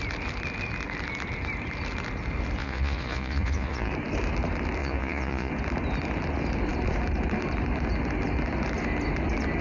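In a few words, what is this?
station ambience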